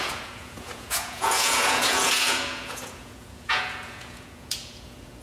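Metal hand tools being handled on a steel workbench: a clank, about a second of rattling and scraping, then a ringing knock and two sharp clicks as calipers are picked up.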